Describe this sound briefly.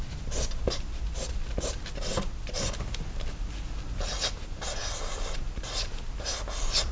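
Felt-tip marker drawing on paper: many short, quick scratching strokes.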